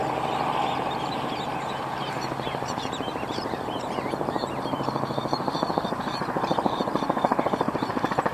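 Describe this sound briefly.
Helicopter flying in.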